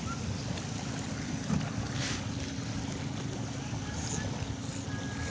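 Steady wind rumble on the microphone mixed with waves washing on a beach.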